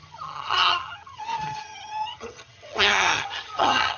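A man's strained wailing cries and groans while being wrestled to the floor: several short cries that fall in pitch, and one held high whine about one and a half seconds in.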